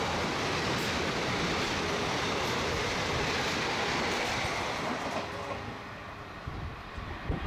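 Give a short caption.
Coaches of an express train passing at speed, a loud rushing rumble of wheels on rails.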